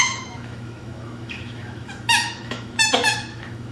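Outward Hound Triple Jack rubber dog toy being squeezed by hand, its squeaker giving about six short, high squeaks, some in quick pairs. The squeaker is stiff and takes a hard squeeze to sound.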